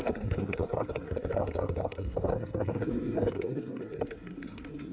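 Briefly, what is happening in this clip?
Muffled underwater ambience picked up by a submerged camera.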